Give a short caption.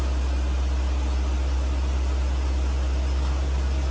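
BMW E38 740i's V8 idling steadily just after a cold start: an even, low exhaust hum with no misses or changes in speed.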